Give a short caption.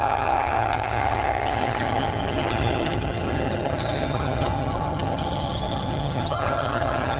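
Live basketball game in a large echoing gym: the ball bouncing on the hardwood court, with players' voices.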